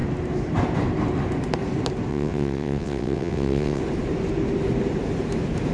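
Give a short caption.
R142A subway train running along the track, a steady rumble of wheels on rail with scattered clicks over the rail joints, heard from on board.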